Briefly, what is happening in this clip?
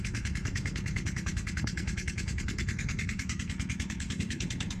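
Wind buffeting the microphone: a steady low rumble that flutters unevenly, with a fainter hiss above it.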